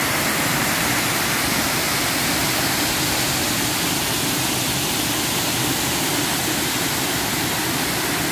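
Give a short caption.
Waterfall pouring over a low stone weir, a steady rushing of water.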